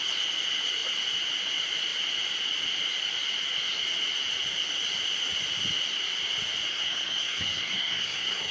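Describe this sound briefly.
A chorus of spring cicadas singing in a steady, unbroken high buzz.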